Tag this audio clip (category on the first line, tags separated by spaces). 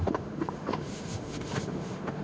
Sound effects > Human sounds and actions
chewing munching eating